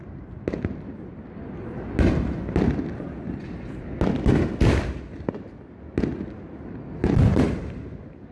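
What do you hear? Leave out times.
Fireworks going off overhead.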